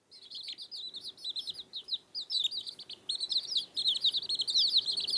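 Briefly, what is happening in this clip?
A brood of quail chicks peeping: a dense, constant stream of quick, high-pitched chirps from many chicks at once.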